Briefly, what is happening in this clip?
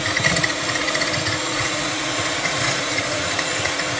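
Electric hand mixer switched on and running steadily at one speed, its beaters whisking raw eggs in a plastic bowl.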